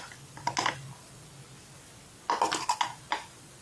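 Light clicks and taps of a steel spoon against a baking powder tin as the powder is scooped out and tipped into flour. One click comes at the start and another under a second in, then a quick cluster about two and a half to three and a half seconds in.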